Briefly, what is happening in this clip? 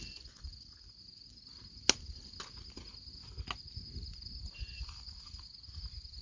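Crickets chirring steadily at one high pitch, over a low rumble, with scattered sharp clicks and crackles from a wood campfire and footsteps on stony ground.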